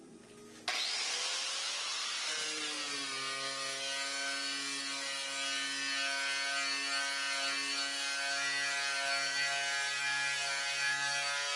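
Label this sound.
angle grinder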